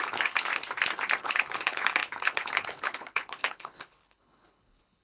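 Audience applauding: dense, irregular clapping that thins out and stops about four seconds in.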